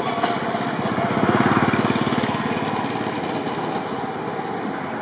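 A small engine buzzing, growing louder about a second in and fading away again.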